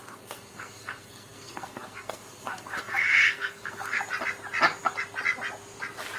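A flock of mallard-type ducks quacking: after a quiet start, a run of short quacks begins about one and a half seconds in and is loudest about halfway through.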